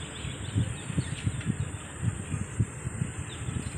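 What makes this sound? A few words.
birds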